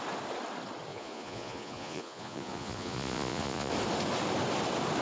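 Sea waves surging and washing against the rocks at the water's edge, the surge building to its loudest about three and a half to four and a half seconds in.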